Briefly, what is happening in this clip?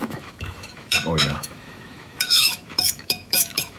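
Metal fork clinking and scraping against a ceramic bowl as the last bits of salad are picked out of the dressing. The clicks come in short, irregular clusters throughout.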